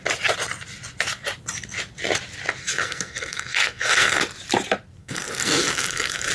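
A small cardboard box being opened by hand: a run of short scrapes and tears as the flaps and insert are worked loose, loudest about three and a half seconds in. Near the end a clear plastic bag crinkles steadily as the item inside is pulled out.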